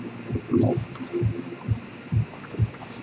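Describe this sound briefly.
Keystrokes on a computer keyboard, scattered taps in small clusters as a web address is typed.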